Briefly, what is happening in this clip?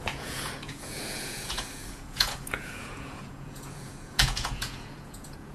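Scattered computer keyboard key presses and mouse clicks at an irregular pace.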